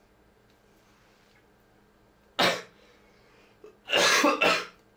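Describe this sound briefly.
A man coughing.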